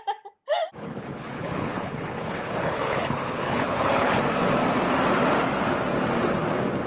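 Mack concrete mixer truck's diesel engine running close by with heavy road noise, a loud, dense, steady rush that starts abruptly about a second in. Before it, a woman's voice is heard briefly.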